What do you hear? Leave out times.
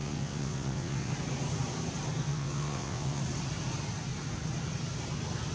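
Steady low drone of an engine running without a break, with a constant high hiss above it.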